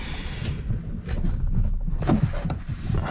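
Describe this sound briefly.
Hands handling plastic fuel-pump parts and wiring in a fuel tank access hole: scattered light knocks, clicks and rustling.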